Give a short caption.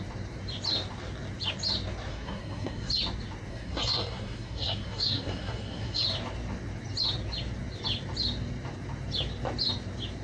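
Sharpie marker tip squeaking on a rubber balloon as letters are drawn.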